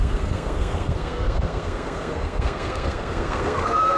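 Train of the 1920 Scenic Railway wooden roller coaster running on its track: a low rumble with irregular knocks and clatter, and a rising whine coming in near the end.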